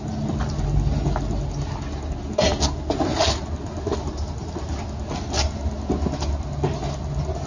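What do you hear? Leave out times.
A few faint, irregular taps and knocks from the person filming moving about, over a quiet low background.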